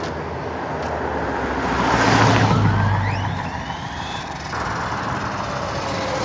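ARRMA Mojave 4S RC truck's brushless motor whining as the truck makes a fast pass, loudest about two and a half seconds in, with the pitch falling as it moves away. A fainter whine glides steadily down in the second half.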